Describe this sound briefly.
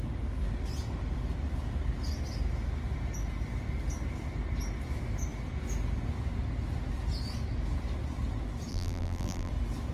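Ship's diesel engine running with a steady low rumble, while the vessel manoeuvres at slow speed during unmooring. Faint short high chirps come and go over it.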